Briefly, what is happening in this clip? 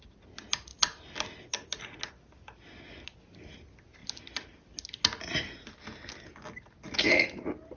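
Scattered light clicks and ticks of a hex key and fingers working the cable clamp bolt of a mechanical disc brake caliper, and the steel brake cable being pulled loose.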